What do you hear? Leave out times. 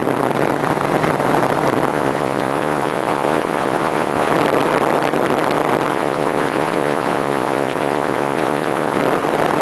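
Wind rushing over the microphone and tyre noise of a recumbent bicycle riding at speed on asphalt.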